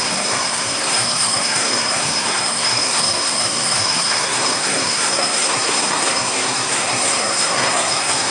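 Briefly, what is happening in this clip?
ST Cervia steam tug's 1000-plus-horsepower steam engine turning over on steam piped from a boiler on the quayside. It makes a steady, dense mechanical din with a constant high-pitched whine over it.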